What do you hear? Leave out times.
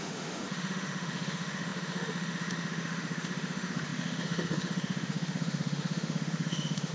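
A campfire crackling with scattered small pops.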